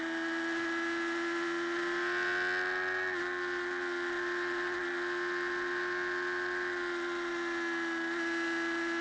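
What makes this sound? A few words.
motorcycle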